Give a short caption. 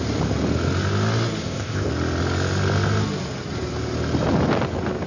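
Motorcycle engine pulling away.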